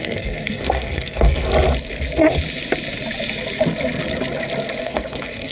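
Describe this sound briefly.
Scuba regulator breathing underwater.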